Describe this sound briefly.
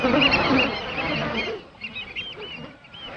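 A flock of shorebirds calling, many short arched calls overlapping, over a low wash of surf.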